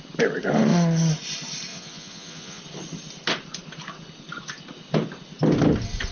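A few sharp clicks and knocks from fishing gear being handled in a small, boxy room, ending in a louder thump near the end. A short voice-like sound with a falling pitch comes about half a second in.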